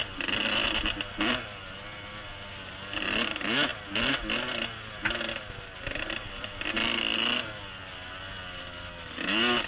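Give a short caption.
Kawasaki KX125 two-stroke motocross engine revving up and down again and again as the bike is ridden along a dirt trail, heard from a helmet-mounted camera.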